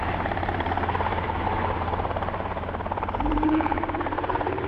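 Robinson R22 Beta II helicopter hovering just above the ground: a steady, rapid rotor beat over the buzz of its four-cylinder Lycoming piston engine. A steady low tone joins about three and a half seconds in.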